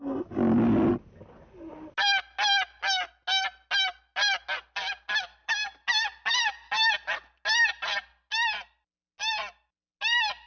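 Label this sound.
waterfowl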